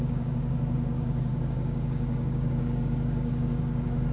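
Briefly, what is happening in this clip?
Backhoe loader's diesel engine running steadily while the backhoe boom is worked.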